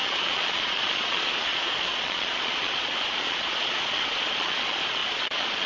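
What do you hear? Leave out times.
Steady rushing of water pouring over a low river waterfall, picked up by a wildlife livecam's microphone.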